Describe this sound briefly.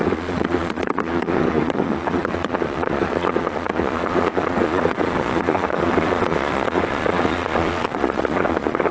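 Distant fireworks display: a dense, continuous run of cracks and bangs from bursting shells, over a steady low hum.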